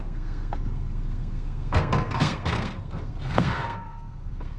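Hard knocks and clatter as a chair is handled and loaded into a car: a run of knocks about two seconds in, then another knock with a brief squeak at about three and a half seconds, over a low steady rumble.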